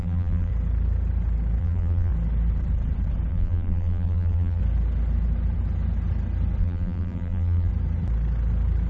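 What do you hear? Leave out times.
Steady low drone of a helicopter's engine and rotors, heard from aboard, with a faint steady whine over it.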